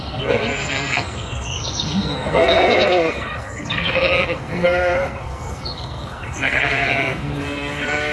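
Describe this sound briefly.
Zwartbles ewes bleating: about six separate wavering calls.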